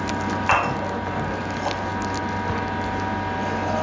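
Brush scrubbing the bare solder pads of a phone motherboard wet with thinner, a scratchy scrubbing with scattered small clicks and a sharper scrape about a second in. A steady hum runs underneath.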